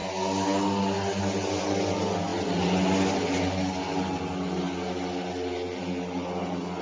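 Several speedway motorcycles, 500 cc single-cylinder methanol engines, running flat out together in a race as one steady multi-engine drone. It eases off slightly as the bikes move away round the track.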